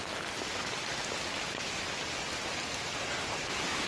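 Heavy rain falling steadily, with scattered single drops ticking close by; the sharpest tick comes a little under two seconds in.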